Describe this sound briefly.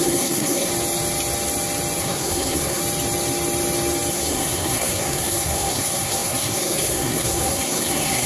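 Jones & Shipman CNC cylindrical grinder's wheel grinding a metal part under flood coolant: a steady spray-and-grind hiss over a steady machine hum.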